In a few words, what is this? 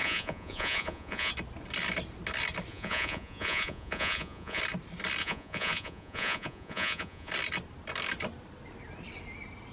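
ratchet wrench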